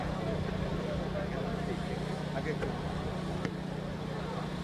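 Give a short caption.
Open-air court ambience: a steady low hum with faint voices calling out and a few light knocks.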